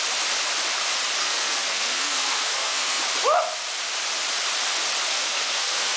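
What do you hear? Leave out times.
Waterfall pouring steadily into its plunge pool, a constant rushing hiss.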